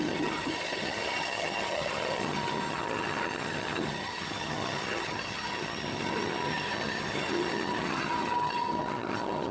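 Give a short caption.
Freight train's covered hopper cars rolling slowly through a curve, the wheels squealing against the rail with a steady high squeal and some clacking over the rail joints.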